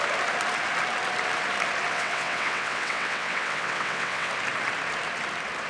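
Large concert-hall audience applauding, a steady even clapping that slowly fades toward the end.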